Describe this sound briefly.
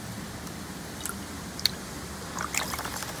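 Concentrates being panned in a plastic gold pan: quiet swishing and sloshing of water with scattered sharp clicks of gravel and sand against the plastic.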